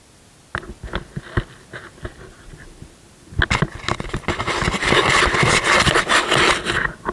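Footsteps crunching and scraping on loose rock and grit: a few scattered steps, then a denser run of crunching from about three and a half seconds in that lasts about three and a half seconds.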